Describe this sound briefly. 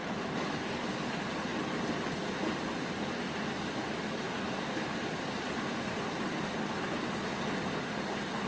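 Steady rain falling on rooftops outside a window, an even, unbroken hiss.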